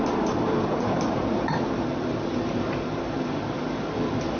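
A few faint button clicks, with one sharper click about one and a half seconds in, over a low steady background hum: a remote's buttons being pressed to move through the TV box menus.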